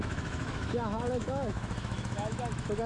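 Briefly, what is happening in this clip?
Kawasaki Z900's inline-four engine pulling hard through the gears: its pitch climbs steadily in each gear and drops back at each upshift, several times over.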